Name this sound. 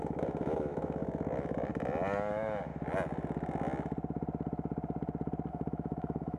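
motorcycle engine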